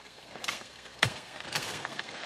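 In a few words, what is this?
machete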